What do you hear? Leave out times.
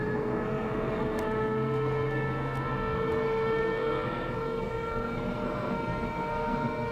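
EN57 electric multiple unit pulling away: the traction motors and gears whine in several tones that slowly rise in pitch as the train gathers speed, over the rumble of the running train.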